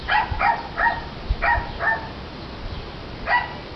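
A dog barking faintly: about six short, high yaps in uneven bursts, most of them in the first two seconds and one more near the end.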